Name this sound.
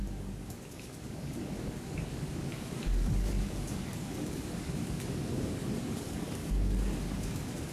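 thunderstorm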